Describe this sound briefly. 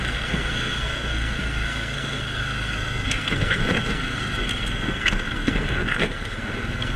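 ATV engine running steadily as it is ridden along a rough dirt trail, with a steady drone and whine.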